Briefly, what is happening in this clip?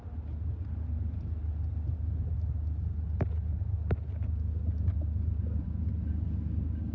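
Diesel locomotives of an approaching BNSF freight train.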